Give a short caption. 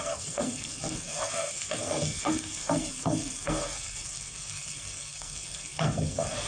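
Diced onions sizzling in hot oil in a frying pan as they are sautéed to soften, stirred with a wooden spatula that knocks and scrapes against the pan in many short irregular clicks.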